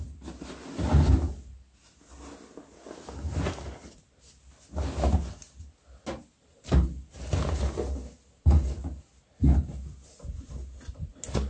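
Laundry being loaded by hand into a front-loading washing machine's steel drum: irregular rustling and soft thumps of fabric pushed in, with a few sharp clicks, as from buttons or zips knocking the drum.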